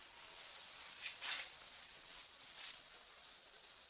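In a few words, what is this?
insects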